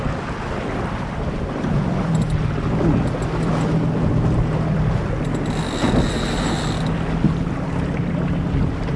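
Wind buffeting the microphone and water washing along the hull aboard an Impulse 26 sailboat under way, with a steady low hum underneath. A brief high-pitched tone sounds about five and a half seconds in.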